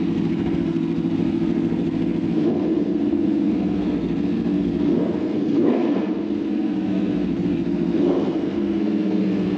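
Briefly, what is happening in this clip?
Aprilia RSV4 V4 engine idling steadily through an SC-Project carbon slip-on exhaust, just after start-up.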